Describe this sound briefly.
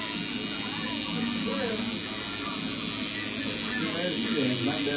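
Electric tattoo machine buzzing steadily as the needle works lettering into the skin of a forearm.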